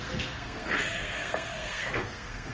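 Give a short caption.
CNC mill running with a steady hiss and scattered sharp clicks.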